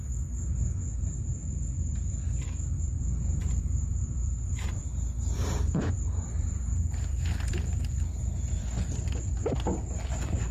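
Steady high insect trill of crickets, with a few short clicks and knocks from handling the plastic intake manifold and its hose, the loudest about five and a half seconds in and near the end.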